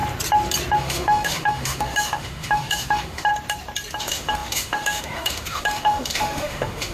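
Som tam being pounded with a pestle in a mortar: a steady run of knocks, about two or three a second, each with a short ringing tone.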